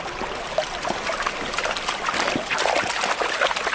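A small, shallow mountain creek trickling and gurgling over rocks close by, with small splashes as a dog wades through it.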